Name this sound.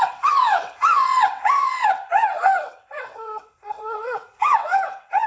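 dog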